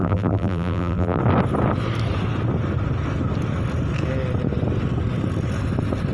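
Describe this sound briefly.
Motorcycle engine running steadily while the bike rides along, with wind buffeting the microphone.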